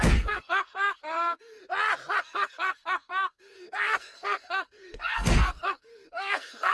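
Two heavy whacking impacts, about five seconds apart, the comic hit sounds of a slapstick kick. Between and after them comes rhythmic, pulsing laughter.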